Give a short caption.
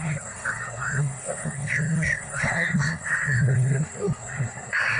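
A flock of birds calling: many short calls overlapping and scattered throughout, over a faint low rumble.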